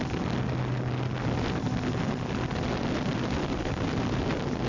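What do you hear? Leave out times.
Multirotor drone's motors whining steadily, heard through its onboard camera, with the pitch wavering slightly.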